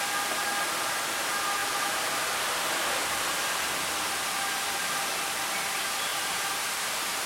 L'Aquila, Fontana Luminosa - 2017-05-29 12-Fontana Luminosa
29 May 2017, 16:34